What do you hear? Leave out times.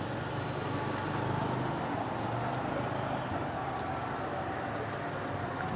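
Steady street noise with a CNG auto-rickshaw's engine running as it drives through knee-deep floodwater, its wheels pushing up a wake.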